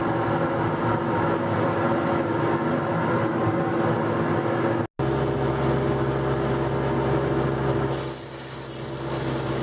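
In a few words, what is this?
blower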